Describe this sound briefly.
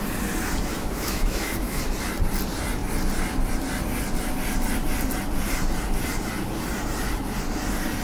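A whiteboard eraser being rubbed hard across a whiteboard to wipe off marker writing, in quick repeated back-and-forth strokes.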